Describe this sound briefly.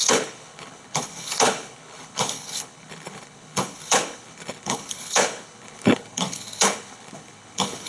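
Window scraper blade stroking across wet glass.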